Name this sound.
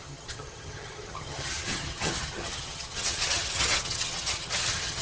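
rustling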